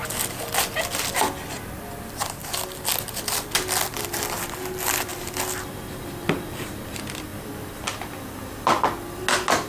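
Chef's knife shredding cabbage on a wooden chopping board: quick crisp crunching cuts with light knocks of the blade on the wood. Near the end, a plastic salad spinner knocks down onto the board, three louder knocks in quick succession.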